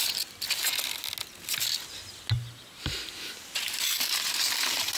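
Rustling and handling noise as the crashed Styrofoam RC plane is picked over in the grass, with one sharp click about two and a half seconds in.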